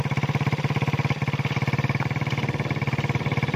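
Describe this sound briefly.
Small motorcycle engine running at a steady, even speed while being ridden.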